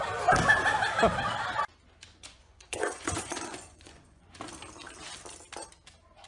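A loud crash and clatter as a gymnast slams into the uneven bars and falls, cutting off abruptly about one and a half seconds in. Scattered quieter knocks and clicks follow.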